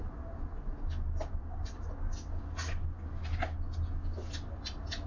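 Mouth sounds of eating tiger-skin chicken feet: irregular wet chewing and lip-smacking clicks, several a second, over a steady low hum.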